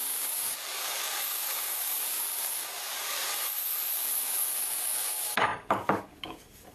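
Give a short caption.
Angle grinder disc grinding into a steel railroad spike.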